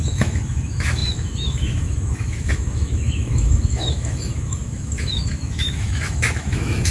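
Rural outdoor ambience: a steady high-pitched insect buzz with scattered short bird chirps, over a low steady rumble and a few light clicks.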